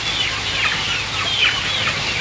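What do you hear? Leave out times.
A flock of chickens feeding at a trough, clucking and chirping in many short overlapping high notes.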